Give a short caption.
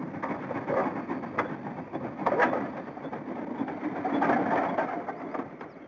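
Steam tram train rolling along the track.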